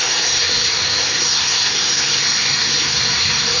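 Steady background noise with a faint, even hum underneath and no distinct knocks or strokes.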